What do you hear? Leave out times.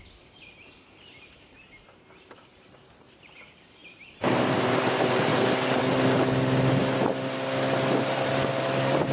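Small outboard motor driving an aluminium fishing boat, a steady drone buffeted by wind on the microphone.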